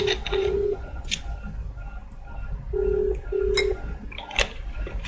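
Australian telephone ringback tone heard over the line: a double ring of a low steady tone, a pair about every three seconds (three pairs), which signals that the called phone is ringing unanswered. Scattered light clicks run alongside it.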